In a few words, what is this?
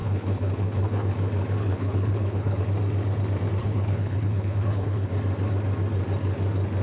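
tractor engine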